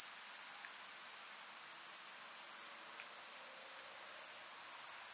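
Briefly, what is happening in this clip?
Chorus of night insects, mainly crickets, giving a steady high-pitched trill.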